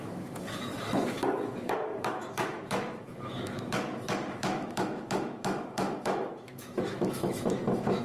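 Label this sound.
hammer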